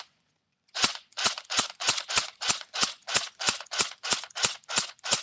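Airsoft AK-47 replica firing: one shot, then after about a second a steady run of about fifteen sharp shots, roughly three a second.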